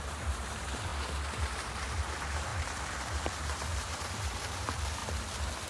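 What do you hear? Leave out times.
Pool fountain jets splashing steadily into the water, with a low rumble underneath.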